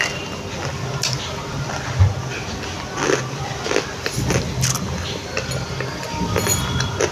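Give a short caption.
Lumps of edible clay being bitten and chewed close to the microphone: faint, scattered crisp crunches and clicks.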